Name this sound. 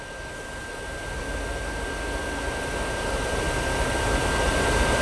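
diesel locomotive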